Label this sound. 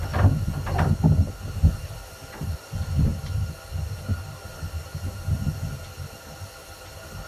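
wind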